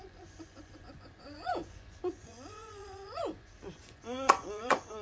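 Pit bull whining and moaning: a short rising whine, then a longer held moan that lifts at the end, then a quick run of short whimpering cries near the end.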